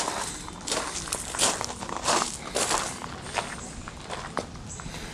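Footsteps walking over gravel and brick paving, about three steps every two seconds, loudest in the middle of the stretch.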